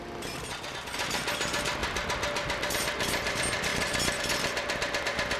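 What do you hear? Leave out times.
Jackhammers hammering rapidly as they break up the old road surface, a fast, even rattle of blows with a steady hum beneath.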